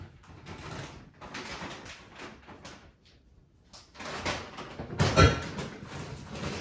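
Kitchen rummaging: rustling and light knocks of things being handled in the cupboards, with a louder sharp knock about five seconds in.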